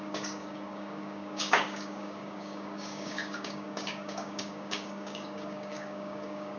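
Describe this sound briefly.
Shallow bathwater lightly splashing and dripping as a toddler paddles her hands in the bath, in scattered small splashes with a few louder ones. A steady low hum runs underneath.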